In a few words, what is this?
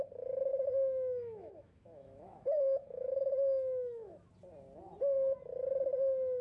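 dove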